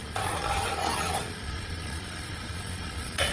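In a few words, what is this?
spoon and pan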